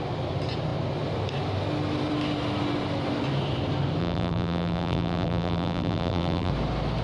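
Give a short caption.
Steady road traffic noise, with engines running past. Faint light clinks of a spoon and fork on a plate come through now and then.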